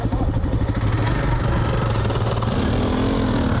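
Motorcycle engines idling with a steady, rapid beat; near the end one bike's engine picks up as it rides off.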